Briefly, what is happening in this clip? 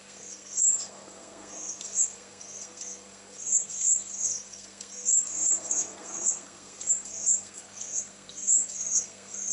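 A 14-day-old canary nestling's begging calls: quick clusters of short, high-pitched cheeps, over and over, the sign of a hungry chick begging its mother for food. A faint steady low hum sits underneath.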